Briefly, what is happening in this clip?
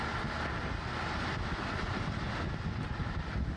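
Open-top bus driving.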